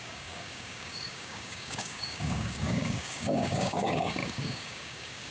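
Cane corso and presa canario growling as they play-fight: a low growl starting about one and a half seconds in, then louder, rougher growling for about a second before it dies away.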